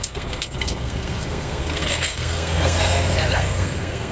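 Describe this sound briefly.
Light metallic clinks and rattles, a handful of sharp ones spread through, over a low steady hum.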